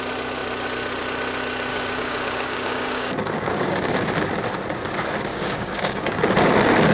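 Car engine idling with a steady hum. About three and a half seconds in, the lowered Honda starts rolling over gravel and sand: tyres crunching and the mud flaps dragging on the ground, louder in the last second.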